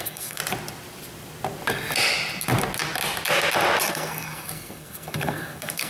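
Metal screwdriver and pick tips scraping and clicking against a plastic door-panel reflector as it is pried at its lock tabs: a run of short clicks and scrapes that stops abruptly near the end.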